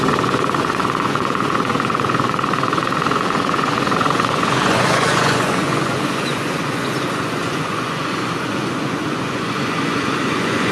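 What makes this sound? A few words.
road traffic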